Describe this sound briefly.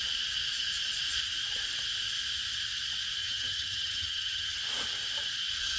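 Insects chirring in a steady, high, continuous drone.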